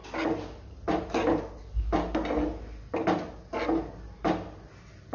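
A spatula scraping and knocking against a nonstick frying pan as thick ragda is stirred, about two strokes a second.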